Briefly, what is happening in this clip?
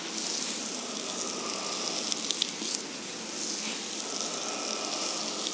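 Massage therapist's hands sliding and pressing over bare skin during a deep-tissue back massage: soft swishing friction strokes that swell and fade in slow waves, with a few small clicks.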